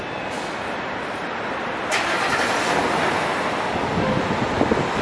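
Road traffic passing on a city street: a steady rush of car engine and tyre noise that grows a little louder about one and a half seconds in, with two brief sharp clicks.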